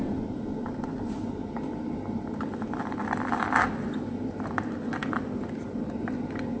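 Lemon half twisted and pressed on a plastic hand juicer: scattered squishy scrapes and clicks, with a denser stretch of scraping about two and a half to three and a half seconds in, over a steady low hum.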